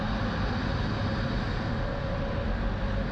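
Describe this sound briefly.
Polaris Sportsman ATV running steadily at riding speed, its engine note a held tone over a steady rush of tyre and track noise, with wind buffeting the helmet-mounted microphone.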